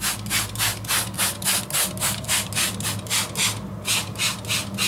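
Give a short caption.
Trigger spray bottle misting houseplants with water.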